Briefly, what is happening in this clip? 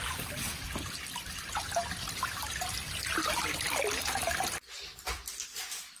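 Water trickling steadily at a garden pond's stone edge, with a few splashes as greens are rinsed in a bamboo colander.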